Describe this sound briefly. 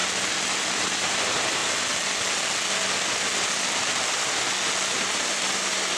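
Fireworks on the Scoppio del Carro cart going off in a dense, continuous crackle of firecrackers.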